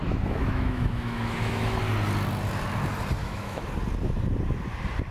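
A motor vehicle passing close by: a low engine hum dropping slightly in pitch, and road hiss that swells about one and a half seconds in and fades toward the end. Wind buffets the microphone throughout.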